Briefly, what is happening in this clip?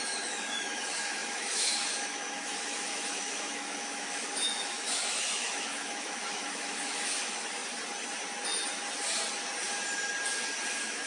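Stainless-steel pipe-making machine (tube mill for vacuum bottle tubing) running: a steady, dense mechanical drone with a few held tones and scattered knocks.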